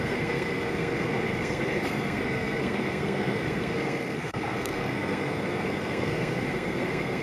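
Steady cabin noise inside a Boeing 737-800 airliner in flight: the drone of its jet engines and the airflow over the fuselage, with a few steady tones riding on top. The sound drops out for an instant about four and a half seconds in.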